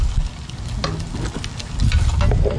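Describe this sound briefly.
Baby potatoes and boiled eggs sizzling in an electric skillet. A metal utensil clicks and scrapes against the pan many times as pieces are scooped onto a plate.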